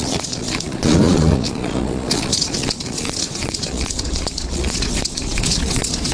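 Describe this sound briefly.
Aerosol spray paint cans hissing in short sprays, with sharp clicks and taps from work on the paper stencil.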